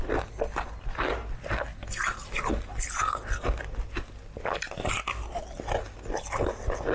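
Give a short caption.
Frozen ice being bitten and crunched between the teeth: a dense, irregular run of sharp cracks and crunches mixed with chewing, picked up close on a lapel microphone.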